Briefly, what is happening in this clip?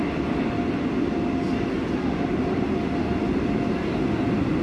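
Running noise of a Seoul Subway Line 5 train (new W503 set) heard from inside the car while it travels through a tunnel.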